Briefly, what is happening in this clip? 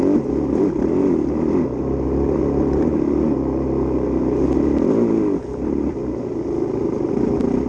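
Enduro dirt bike engine heard up close from on the bike, its revs rising and falling over and over as it is ridden hard, with short knocks and rattles from the bike over rough ground.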